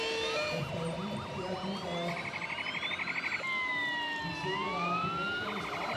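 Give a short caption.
Several model fire-truck siren sound modules playing at once.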